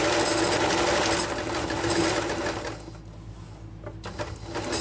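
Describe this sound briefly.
Sewing machine stitching free-hand embroidery on fabric held in a wooden hoop.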